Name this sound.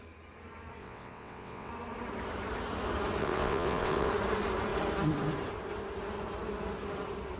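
insect swarm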